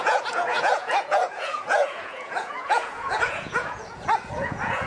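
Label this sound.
dog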